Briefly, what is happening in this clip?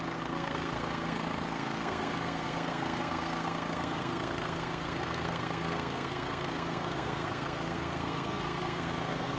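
A steady engine drone running at an even speed, with no change in pitch or loudness.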